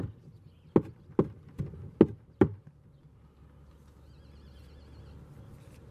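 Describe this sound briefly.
Cleaver-style knife chopping fresh herbs on a plastic cutting board.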